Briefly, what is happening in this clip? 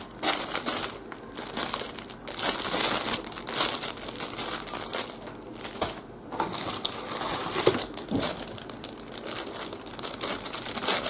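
Small clear plastic zip bags holding action-camera mounts and an adhesive pad crinkling as they are handled, in irregular bursts with short pauses.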